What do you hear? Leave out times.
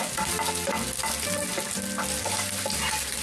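Eggs sizzling in butter in a nonstick frying pan while a wooden spatula stirs and scrambles them, with frequent sharp taps and scrapes of the spatula against the pan.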